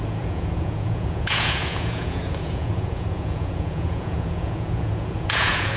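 Two swishes of a bat cutting through the air in swings, about four seconds apart, over a steady low hum.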